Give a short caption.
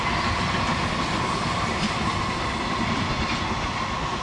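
JR Freight EF210 electric locomotive hauling a container freight train, approaching and passing at speed.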